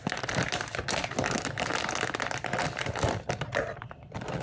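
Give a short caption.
Plastic bag and foil pouch of dried soup ingredients crinkling as they are handled and opened: dense rustling and crackling.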